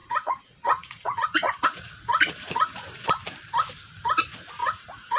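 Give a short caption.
White-breasted waterhen calls.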